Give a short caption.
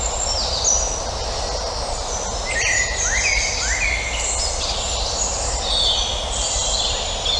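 A chorus of songbirds, many short overlapping chirps and trills at once, over a steady low background hum.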